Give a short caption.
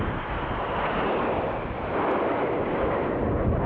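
Jet roar from a formation of BAE Hawk T1 trainers flying past.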